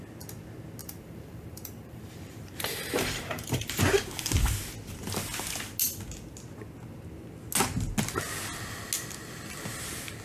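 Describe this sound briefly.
A cardboard case of trading-card boxes being opened and its shrink-wrapped boxes lifted out and set down on a table: tearing and scraping cardboard, crinkling plastic wrap and the knocks of boxes put down.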